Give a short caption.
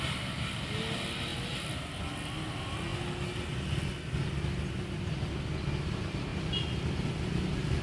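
Small engine of a Lil Ripper RC aerobatic plane buzzing in flight, its pitch bending as it manoeuvres.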